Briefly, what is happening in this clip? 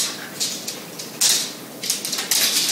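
A dog and a cat play-fighting: soft, irregular scuffles and scratches of paws on a rug and wooden floor.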